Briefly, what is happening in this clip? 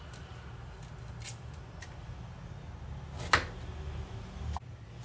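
Kitchen knife cutting on a wooden chopping board.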